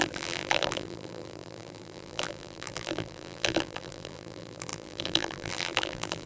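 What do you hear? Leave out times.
Irregular clicking of a computer mouse and keyboard, many short clicks at uneven intervals with a faint steady hum beneath.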